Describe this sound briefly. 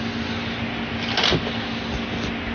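Disc being handled and slid into a PlayStation 3's slot-loading drive.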